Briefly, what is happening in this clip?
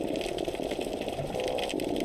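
Underwater ambience heard through a submerged camera housing: a constant fine crackle over a low rumble.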